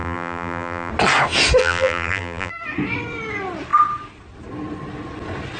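Domestic cat meowing: a few arching meows about halfway through, after a loud, rough burst of noise about a second in.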